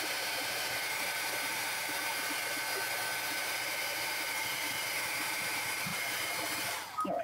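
Handheld craft heat gun blowing a faint, steady hiss as it dries wet glue on paper, switched off suddenly about seven seconds in.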